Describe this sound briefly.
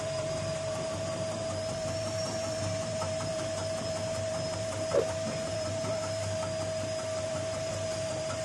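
Electric chip-slicing machine running with a steady whine and hum while a bitter melon is fed through and sliced thin.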